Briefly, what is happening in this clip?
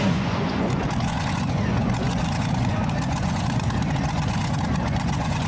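Supercharged two-wheel-drive pulling-truck engines running at full throttle under load while dragging a weight-transfer sled.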